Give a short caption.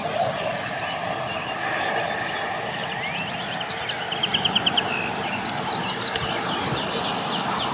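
Yellow warbler singing.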